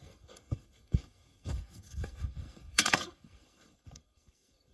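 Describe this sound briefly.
A cleaver chopping quince on a wooden cutting board.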